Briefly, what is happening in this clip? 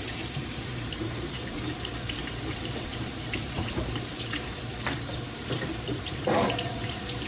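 Kitchen faucet running into a stainless steel sink as diced tomatoes are rinsed in a mesh strainer.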